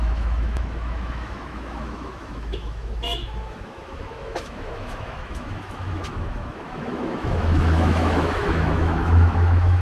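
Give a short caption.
Motor vehicle traffic.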